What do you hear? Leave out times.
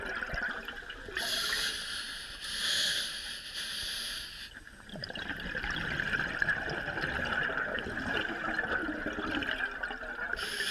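Scuba diver breathing underwater through a regulator.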